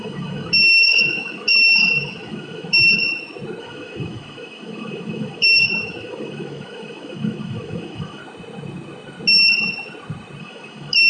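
Small piezo buzzer sounding in short, shrill beeps, six of them at uneven intervals, each with a brief fading tail. The buzzer sounds each time the hand-held clip connection closes the circuit.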